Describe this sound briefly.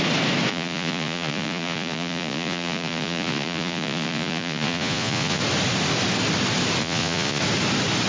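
Waterfall pouring.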